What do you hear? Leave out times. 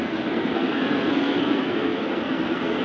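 Vintage diesel locomotives working hard under load, hauling a loaded grain train up a steep grade.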